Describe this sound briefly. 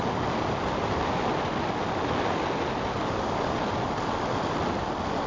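Steady, even rush of airflow noise over a glider's canopy and the camera in flight, with no engine tone.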